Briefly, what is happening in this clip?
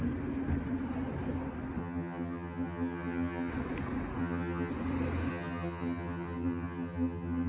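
San Francisco cable car rolling along its track with a steady low hum and rumble.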